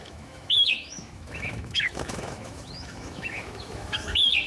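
Caged red-whiskered bulbuls calling: a handful of short, bright chirps and rising whistled notes, the loudest about half a second in and near the end.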